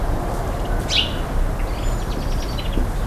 Soundfieldrecording aus dem Garten des soziokulturellen Zentrums "Villa Musenkuss" in Schkeuditz. Aufgenommen während eines Workshops zur Klangölologie am Nachmittag des 22.2.2018 mit Annabell, Marlen und Talitha. Zoom H4N + Røde NT5.
22 February 2018, 17:07